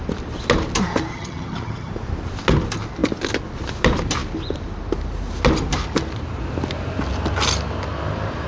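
Dull knocks of a sneaker kicking a flat car tire whose wheel is seized on the hub with the lug nuts off: about eight irregular blows a second or more apart, over a low steady rumble.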